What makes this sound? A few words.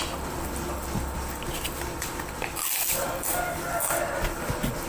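cracker crunching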